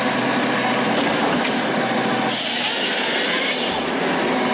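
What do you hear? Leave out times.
A forestry harvester head felling and processing a tree. The machine's engine and hydraulics run steadily, broken by several brief bursts of the head's chain saw cutting through the stem and branches cracking as it is delimbed.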